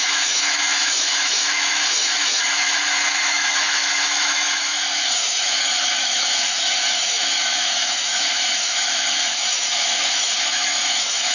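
Belt-driven grinding wheel sharpening the teeth of a band saw blade as it is fed past by hand: a steady motor hum under a high-pitched grinding rasp that comes in short spells about once or twice a second, easing off for a couple of seconds around the middle.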